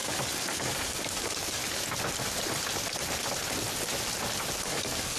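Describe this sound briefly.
Light rain falling steadily and faintly.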